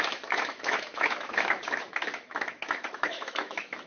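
A group of people applauding: many quick, overlapping hand claps.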